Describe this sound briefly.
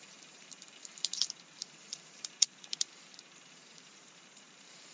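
Metal camp cookware being handled.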